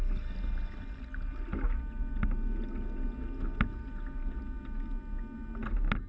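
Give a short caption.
Water splashing and slapping against the hulls of a sailing Mini40 model trimaran, heard from a camera mounted on the boat, over a steady low rumble, with irregular knocks as waves hit. A faint steady whine runs underneath.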